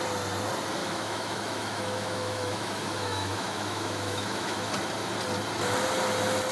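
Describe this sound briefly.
Diesel engine of heavy earth-moving machinery running steadily under work, with a high whine that wavers slightly in pitch.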